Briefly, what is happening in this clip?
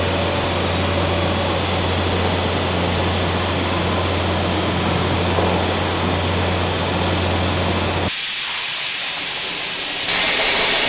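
Steady mechanical hum of winery equipment with clattering noise.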